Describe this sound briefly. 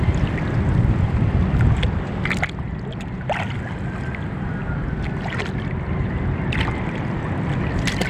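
Wind on the microphone and water lapping around a small boat at sea, a steady low rushing noise, with a few short knocks and clicks from the boat scattered through it.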